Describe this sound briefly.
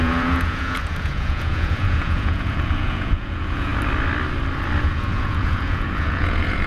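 KTM supermoto engine at race pace, heard from an onboard camera with heavy wind rumble on the microphone.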